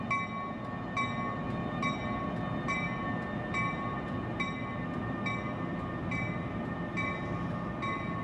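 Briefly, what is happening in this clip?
NJ Transit ALP-46 electric locomotive and train departing.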